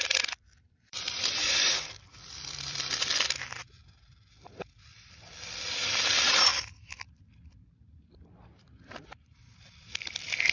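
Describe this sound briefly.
Plastic beads pouring and rattling against clear plastic cups, played backwards: a series of rattling swells that build up and stop abruptly, about eight of them with short pauses between.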